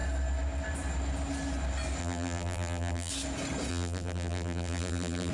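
Illinois Central EMD SD70 diesel locomotives passing close by, their two-stroke 16-cylinder EMD 710 engines running with a strong steady low rumble. A short hiss comes about halfway through, and steel wheels click repeatedly over the rail joints toward the end.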